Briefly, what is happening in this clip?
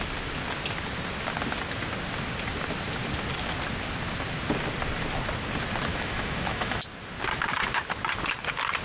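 Steady rain hiss.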